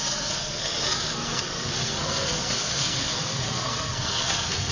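Steady low rumble and hiss of a moving dark-ride vehicle, with a few faint high chirps near the end.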